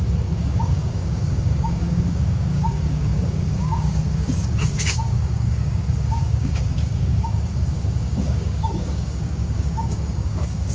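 A bird calling, a short note repeated about once a second, over a steady low background hum, with a brief scratchy rustle about four and a half seconds in.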